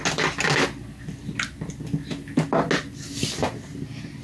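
A scattering of light clicks and knocks from paint supplies being handled while black fabric paint is fetched, the loudest knock about two and a half seconds in.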